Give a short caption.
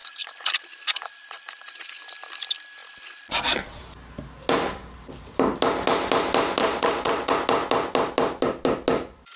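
Hand filing or sanding strokes on a maple guitar neck.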